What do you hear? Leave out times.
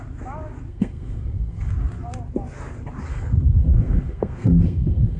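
Footsteps on a corduroy road of loose wooden logs across a bog, with scattered knocks as the logs shift underfoot, and wind buffeting the microphone in gusts.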